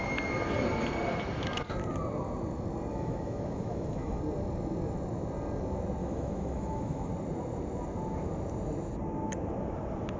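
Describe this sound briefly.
City street traffic heard from an upper-floor window: a steady low rumble of passing vehicles.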